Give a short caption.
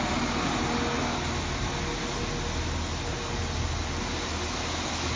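Diesel passenger train engines running with a low, steady drone, growing gradually louder.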